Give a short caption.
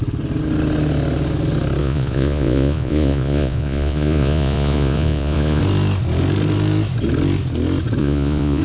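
Small ATV engine running under way, its pitch rising and falling with the throttle.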